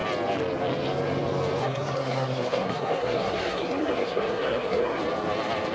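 Formula 2 tunnel-hull race boat's outboard engine running at high revs at racing speed: a steady, loud whine that wavers slightly in pitch.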